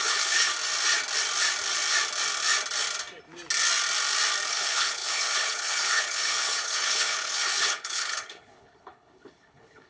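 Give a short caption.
Hand-cranked wheel of a gravity-generator rig clattering with rapid ratcheting clicks as it is turned.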